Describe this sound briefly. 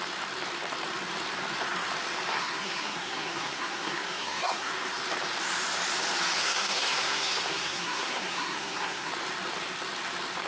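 Steady running noise of a vehicle on the move.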